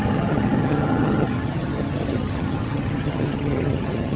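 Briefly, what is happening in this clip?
Compact John Deere tractor's diesel engine running steadily at low speed as it pulls a small trailer, heard from behind.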